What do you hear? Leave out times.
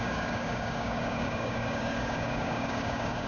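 New Holland combine harvester running steadily as it cuts rice: its diesel engine and threshing machinery make a continuous hum.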